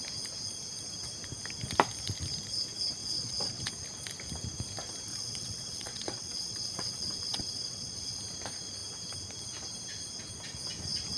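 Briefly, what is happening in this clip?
Chorus of night insects.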